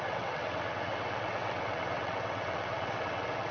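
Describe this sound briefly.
Class 390 Pendolino electric train running in over pointwork, a steady rushing noise of the train on the rails.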